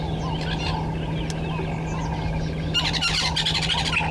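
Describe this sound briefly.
Wild birds calling in the bush: several loud bursts of harsh, chattering calls, over a lower note that repeats steadily through most of the stretch. A constant low hum lies underneath.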